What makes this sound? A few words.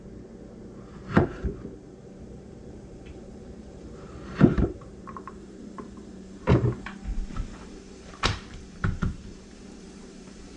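knife chopping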